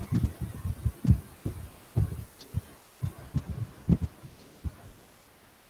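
A string of irregular short, low thumps, about a dozen, coming through the meeting audio and stopping about five seconds in.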